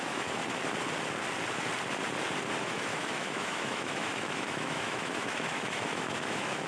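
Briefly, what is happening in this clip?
Heavy rain pouring steadily onto bamboo and banana leaves and the leaf-covered ground, an even, unbroken hiss.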